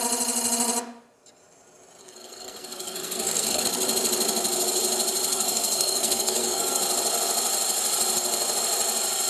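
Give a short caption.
Spindle gouge cutting into the spinning end grain of a wooden canister blank on a wood lathe, hollowing it out: a steady cutting noise with a few steady tones from the spinning work.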